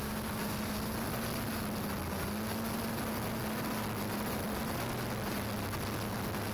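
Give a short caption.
Traxxas Aton quadcopter's brushless motors and propellers buzzing steadily in flight, heard through its own on-board camera with wind rush.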